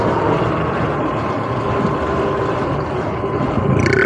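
Sur-Ron X electric dirt bike's motor and chain drive whining steadily at riding speed, with tyre and wind noise. Near the end a brief, much louder sound rises in pitch.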